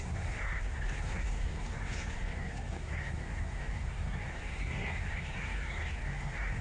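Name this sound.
birds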